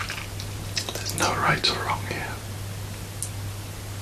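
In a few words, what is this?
whispering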